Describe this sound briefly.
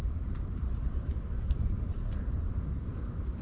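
Wind buffeting the microphone on an open boat: a steady, fluttering low rumble.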